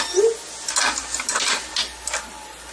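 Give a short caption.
Irregular small clicks and taps of hands handling small parts and tools on a Mac Pro processor tray.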